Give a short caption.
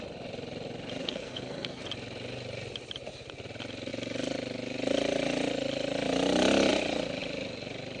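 KTM 450 single-cylinder four-stroke dirt bike engine revving up and down as it is ridden off-road, with occasional sharp knocks and clatter.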